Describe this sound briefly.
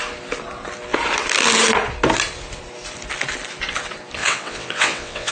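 Plastic cling film crinkling as it is pulled off the roll.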